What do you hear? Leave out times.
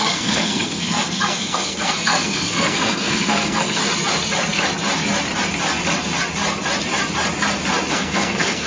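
A machine starts abruptly and runs steadily with a loud hiss and a rapid, even beat.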